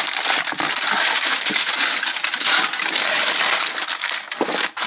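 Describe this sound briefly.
Aluminium foil being crumpled and crimped by hand, sealing a foil parcel tight around a cod fillet. A dense, crackling crinkle that comes in irregular handfuls, with brief pauses between them.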